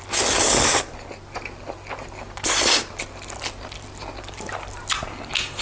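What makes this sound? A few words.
slurping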